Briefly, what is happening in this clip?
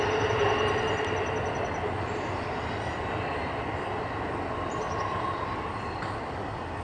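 Freight train cars rolling past on the rails.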